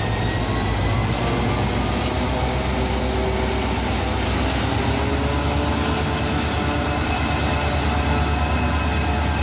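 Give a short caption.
Diesel-electric locomotive pulling a Mugunghwa-ho passenger train away from a station: a deep, steady engine rumble under a whine that climbs in several steps as the power is raised.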